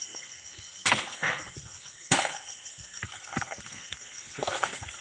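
Chopping blows into the trunk of a palm: two sharp chops about a second and a quarter apart, then a few fainter knocks, as the palm is cut to get at its heart. Insects chirp steadily in a fast, even pulse behind it.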